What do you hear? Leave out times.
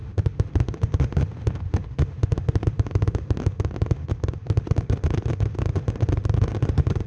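Fireworks grand finale.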